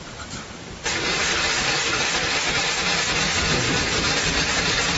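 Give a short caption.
Spindle carriage of a homemade milling machine traversing slowly along its linear stage actuator, its rod tip running along an aluminium extrusion.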